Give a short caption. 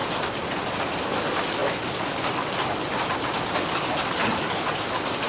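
Several computer keyboards being typed on at once: a steady, overlapping patter of key clicks.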